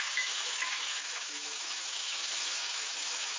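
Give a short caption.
Oven-roasted cherry tomatoes and their oil hitting a hot frying pan of garlic and olive oil, sizzling steadily, with a few light clicks of a wooden spoon pushing them in.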